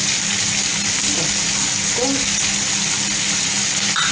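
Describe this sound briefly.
Zucchini and salmon sizzling steadily as they brown in a frying pan.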